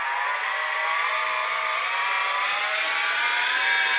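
Sieg SX2P mini mill's spindle motor speeding up as its speed knob is turned up gradually, a whine rising steadily in pitch and levelling off near the end, close to its top speed of about 2500 rpm.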